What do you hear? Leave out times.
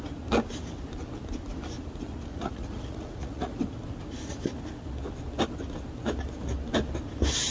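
Pen writing on lined notebook paper, heard faintly: scattered small ticks and light scratches of the tip.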